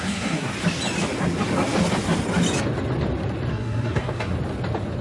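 Narrow-gauge steam locomotive and its train running: the exhaust beats about three times a second over a rumble of wheels and carriages, settling into a steadier rumble about halfway through.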